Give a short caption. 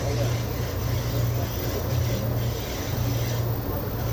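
Amtrak Southwest Chief passenger train under way, heard from on board: a steady low rumble of the car running over the rails.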